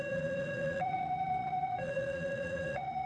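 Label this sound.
level crossing alarm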